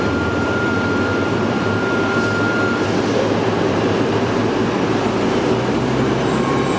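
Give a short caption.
New York City subway train on an elevated line, a steady rumble of cars rolling on the rails.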